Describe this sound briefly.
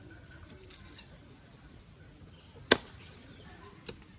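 Machete chopping sugarcane stalks against a wooden block.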